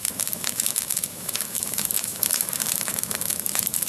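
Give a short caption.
Wood fire crackling, with many sharp pops and snaps.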